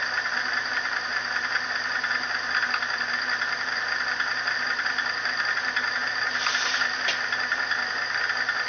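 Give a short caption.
Euler's disc, a tungsten carbide ring weighted with brass, spinning and rolling on its edge on a glass mirror, making a steady whirr.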